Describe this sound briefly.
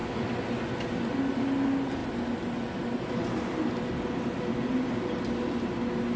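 CNC horizontal boring machine running, its spindle turning a boring tool at 1400 rpm as it cuts inside a welded STS316 stainless steel nozzle. The sound is a steady mechanical drone with a few held tones that come and go.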